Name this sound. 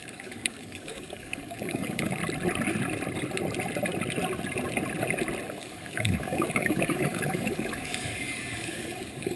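scuba bubbles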